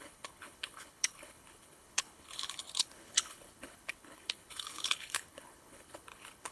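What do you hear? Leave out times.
Green ambarella (June plum) fruits being bitten into and chewed: a run of crisp crunches at irregular intervals.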